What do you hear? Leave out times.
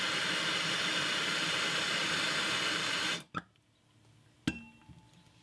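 MAP gas torch flame burning with a steady loud hiss while it heats a copper pipe joint for soldering, with a flame that is not adjusted properly.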